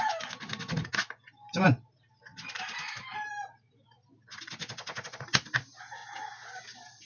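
A cleaver chopping garlic on a plastic cutting board in quick, repeated strokes, while a rooster crows three times.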